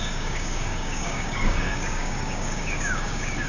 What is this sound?
Soundscapes > Urban
250721 050601 PH Dawn chorus and sunrise in Filipino suburb
Dawn chorus and sunrise in a Filipino suburb. I made this recording at about 5:15AM, from the terrace of a house located at Santa Monica Heights, which is a costal residential area near Calapan city (oriental Mindoro, Philippines). One can hear the atmosphere of this place during sunrise, with some crickets, dawn chorus from local birds that I don’t know, roosters and dogs barking in the distance, as well as some distant fishermen’s motorboats and traffic hum. At about #6:00, the cicadas slowly start to make some noise, and at #10:20, the bell from the nearby church starts ringing. Recorded in July 2025 with a Zoom H6essential (built-in XY microphones). Fade in/out applied in Audacity.
ambience, birds, cicadas, Philippines, residential, soundscape